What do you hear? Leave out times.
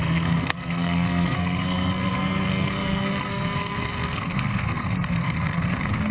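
Supercharged MX-5-based four-cylinder engine of a MEV Exocet running hard on track, its revs climbing and dropping several times through gear changes and corners.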